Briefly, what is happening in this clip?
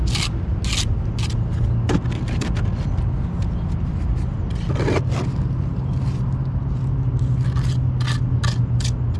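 Steel trowel and gloved hand scraping and smoothing wet rapid-set concrete patch mix along a damaged concrete curb edge, in many short separate strokes. A steady low hum runs underneath.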